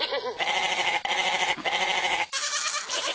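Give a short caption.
Goats bleating over and over.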